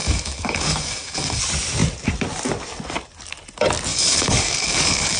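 Clear plastic wrap crinkling as it is peeled off a boxed set, with a couple of sharper knocks as the box is handled and set down on a wooden table near the end.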